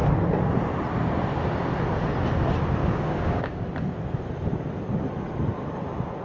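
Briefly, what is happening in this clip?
Freight train wagons rolling past on the rails: steady wheel-on-rail rumble with some clatter.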